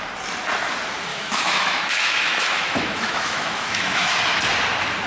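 Ice hockey play on a rink: skates scraping across the ice in hissing surges, with several sharp clacks of sticks and puck and a dull thud about two and a half seconds in.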